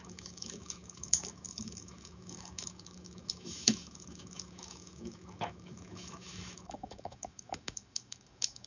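Thin plastic sealing film being picked at and peeled off a small plastic jelly cup with a toothpick: scattered faint crinkles and sharp little clicks, with a few louder clicks.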